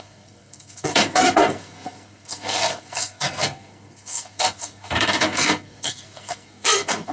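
Kitchenware being handled: a string of short knocks, clinks and scrapes as a lidded steel saucepan of vegetables is put on the stove, with a longer scraping sound about five seconds in.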